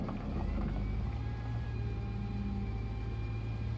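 SDLG 936 wheel loader's diesel engine running hard under load as the hydraulics lift and curl the bucket, with a faint high whine over it. A few sharp clatters near the start.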